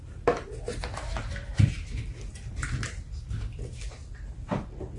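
A few soft, separate taps and clicks as small gel polish bottles are handled and set down into the foam insert of a nail kit box.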